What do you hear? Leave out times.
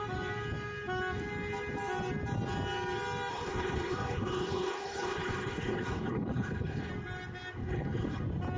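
Many car horns honking at once from a procession of passing cars: long, overlapping horn blasts, held steadily throughout, over the low rumble of the traffic.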